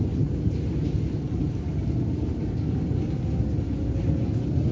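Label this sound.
thunder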